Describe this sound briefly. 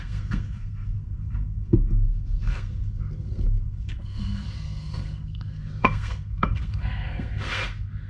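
Wrench clinking and scraping on the bearing adjusters of a Ford 9-inch differential carrier as the ring-gear backlash is set. Irregular sharp metal clicks and short rubbing strokes throughout, over a low steady hum.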